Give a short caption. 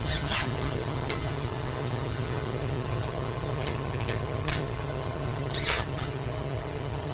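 Trane 8.5-ton package heat pump running with a steady hum, several lasting tones over it. Scattered short knocks, scrapes and clicks come from its sheet-metal access panel being fitted back on and fastened.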